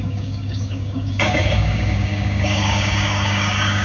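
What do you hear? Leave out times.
Miele G7392SCVi dishwasher's pump running to pump away the water emptied from the heat accumulator, which the owner takes to be the main pump.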